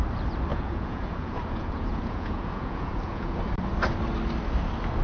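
Steady low rumble of road traffic, with a faint engine hum in the second half and one sharp click a little after the middle.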